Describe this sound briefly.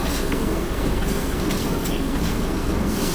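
Wooden chopsticks clicking and scraping against a metal plate, a few light clicks at irregular intervals, over a steady low background rumble.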